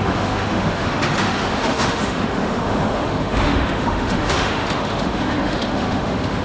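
Steady hum and rumble of a busy airport terminal concourse, with scattered clicks and taps through it.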